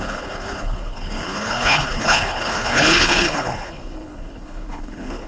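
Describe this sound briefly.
Suzuki RM small two-stroke dirt bike engine revving up and down again and again as it is ridden in snow.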